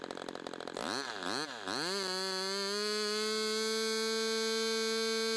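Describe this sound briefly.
Super Tigre G40 two-stroke glow engine with propeller running at full throttle, a high, steady scream near 13,600 rpm.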